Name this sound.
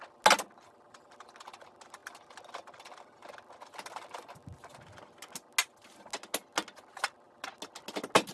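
hand tools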